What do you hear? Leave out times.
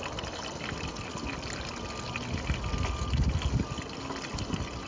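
Water running along a roof gutter and draining into the downspout outlet, a steady trickling flow. Two brief low rumbles stand out in the later part.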